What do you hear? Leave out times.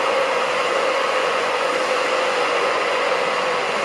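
Steady whooshing noise with a faint held whine as a Citroën C3 Aircross is propelled along the floor rail of a crash-test track toward the barrier.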